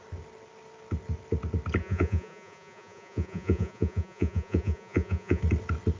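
Computer keyboard typing: two runs of quick, dull key taps with a few sharper clicks among them, over a steady electrical hum.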